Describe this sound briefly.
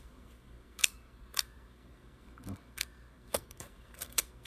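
Canon Demi EE17 half-frame film camera's shutter and film-advance mechanism being worked over and over.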